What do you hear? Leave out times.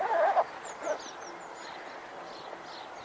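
Small birds chirping repeatedly over a steady background hum.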